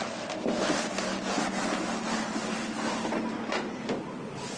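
Cloth duster rubbing back and forth across a chalkboard, wiping it clean: a steady scrubbing hiss for about three and a half seconds, followed by two short knocks.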